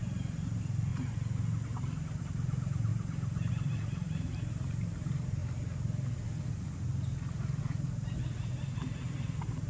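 Outdoor forest ambience: a steady low hum with a few short, rapid chirping trills from a small animal, one about a second in, another about four seconds in and another near the end.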